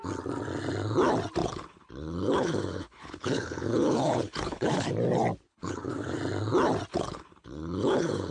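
Pomeranian dog growling in about six rough bouts, each a second or so long, with short gaps between them.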